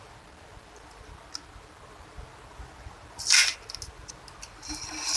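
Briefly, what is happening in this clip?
Plastic wrapping crinkling as a bar of herbal paste is unwrapped by hand.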